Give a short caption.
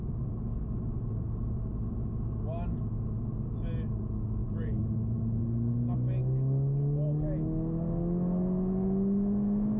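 Turbocharged 2.0-litre four-cylinder engine of a Mk7 Golf GTI tuned to around 500 bhp, heard from inside the cabin.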